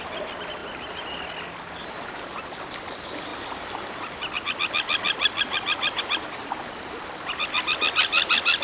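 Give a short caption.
Common tern giving bouts of rapid, harsh chattering calls, five runs of fast repeated notes.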